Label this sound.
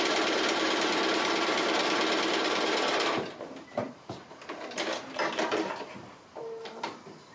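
sewing machine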